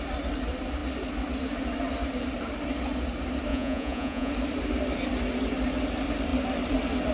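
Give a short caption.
Train at a station running with a steady low rumble and hum, growing gradually louder as it approaches.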